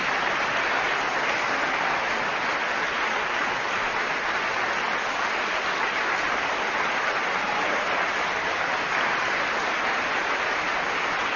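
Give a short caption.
Theatre audience applauding steadily, a long ovation of massed hand-clapping that keeps an even level throughout.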